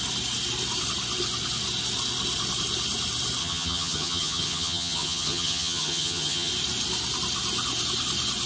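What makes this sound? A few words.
water tap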